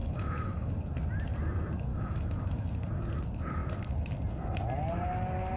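Brush pile fire burning, with a low rumble and frequent sharp crackles and pops. Short animal calls repeat about once a second, and near the end a long, steady call begins and holds.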